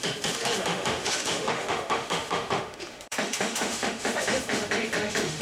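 Rapid repeated knocking and tapping of hand tools working on an old door with a metal grille, several blows a second, with voices in the background. The sound breaks off abruptly a little over halfway, then resumes.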